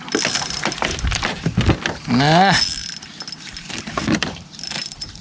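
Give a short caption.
Spinning reel being cranked against a fish on a bent ultralight rod: irregular small metallic clicks and rattles.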